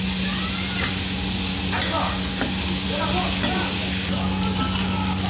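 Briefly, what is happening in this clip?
Dakgalbi with noodles and fried rice sizzling on a large round iron griddle pan while a spatula stirs and scrapes through it, over a steady low hum.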